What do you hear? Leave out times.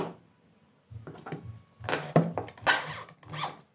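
A corded electric drill working a wooden rail in short bursts.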